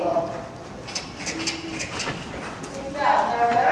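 A horse's hoofbeats, a quick run of them in the middle, with a person's voice at the start and again near the end.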